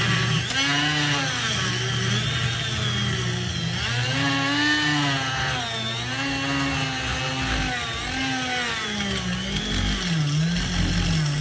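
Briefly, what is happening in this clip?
Dremel rotary tool with a cutoff wheel cutting into the seized forward/reverse selector handle of a Club Car DS golf cart. Its motor whine sags and recovers in pitch over and over as the wheel bites.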